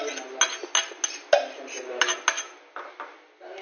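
Metal spoon clinking and scraping against a stainless steel pot while the cooked vinegar dip is scraped out into a bowl. There is a quick run of sharp clinks for about two and a half seconds, then it goes quieter near the end.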